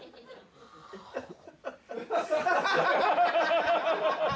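People laughing: soft chuckling at first, swelling about two seconds in into a loud burst of laughter in pulsing ha-ha rhythm.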